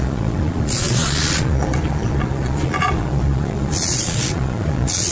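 Soft swishes of a paintbrush drawn in long strokes along a painted 2x4, spreading a thin coat of spar urethane, several strokes about a second apart.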